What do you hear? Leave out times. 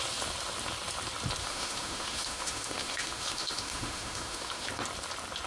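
Chicken wings frying in hot oil.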